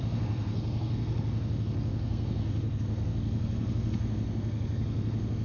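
An engine idling steadily, an even low rumble with a fine regular pulse.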